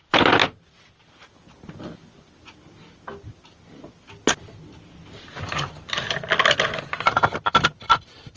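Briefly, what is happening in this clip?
Wooden blocks and parallel bar clamps being handled on a workbench.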